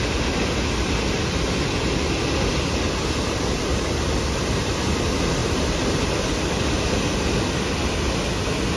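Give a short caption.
Steady rushing of a large waterfall pouring over a rock ledge into a churning plunge pool, an even wash of noise with no break.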